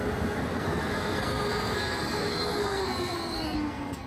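Amtrak Capitol Corridor passenger train rolling out of the station close past the platform: a steady loud rumble of wheels on rail, with a thin high whine over it. Near the end a tone slides down in pitch as the trailing Siemens SC-44 Charger diesel locomotive goes by.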